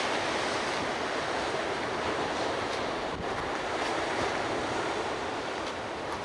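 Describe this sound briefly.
Surf breaking on a sandy beach, a wash of noise that swells and fades in slow surges as each set of waves comes in.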